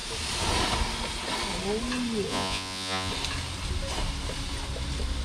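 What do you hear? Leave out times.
Raw quail sizzling on a hot gas grill as they are laid on the grates with metal tongs. A few light clicks of the tongs against the grate sound through the sizzle.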